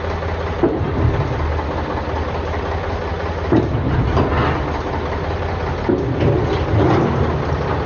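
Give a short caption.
David Brown 885 tractor's three-cylinder diesel engine running steadily while its front loader works, swelling louder several times as the scoop bucket is raised and tipped to pour sawdust into the stalls.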